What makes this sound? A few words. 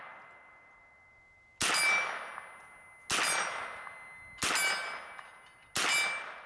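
gunshot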